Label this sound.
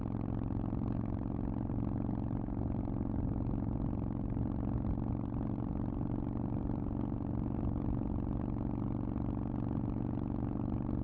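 motorcycle engine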